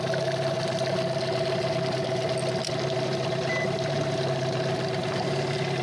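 Small boat's tiller-steered outboard motor running at a steady pitch while the boat is under way, with a single sharp click about two and a half seconds in.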